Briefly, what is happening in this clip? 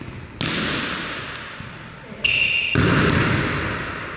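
Volleyballs being struck and bouncing on a hardwood gym floor: about six sharp smacks at uneven intervals, each ringing out with a long echo in the large hall.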